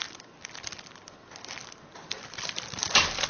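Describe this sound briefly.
Scattered sharp clicks of a metal spoon against a ceramic bowl, with chewing.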